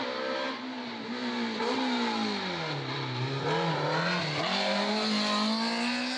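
Rally car engine under hard load. Its note drops steeply about two seconds in as it slows for the bend, holds low for a moment, then climbs again as it accelerates away, loudest in the second half.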